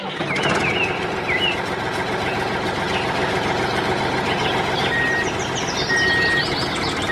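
A diesel tractor engine running steadily, with short chirps over it. From about four and a half seconds in come three steady high beeps like a reversing alarm.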